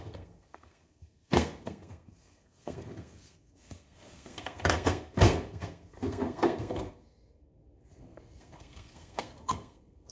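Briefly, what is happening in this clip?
Ryobi LINK hard plastic tool boxes clunking and knocking together as a box is lifted, set down and pushed onto the stack without latching.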